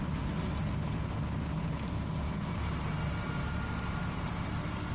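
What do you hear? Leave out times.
Crash tender's engine running steadily.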